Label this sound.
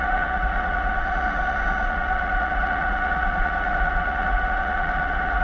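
motor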